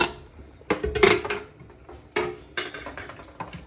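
Aluminium stockpot and its lid being handled: several sharp, irregular metallic knocks and clanks, a couple with a brief ring.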